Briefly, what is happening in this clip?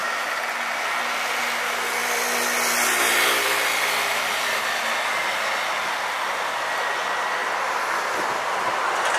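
City street traffic.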